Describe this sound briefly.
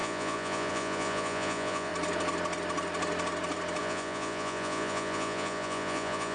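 Miniature live steam locomotive's motion running steadily on its stand, a fast, even mechanical clatter, driving the axle pump while the bypass valve is tested.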